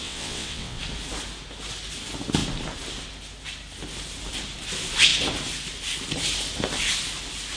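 Aikido throws and breakfalls on mats: bodies landing with a few thuds and slaps, the sharpest about halfway through, among shuffling bare feet.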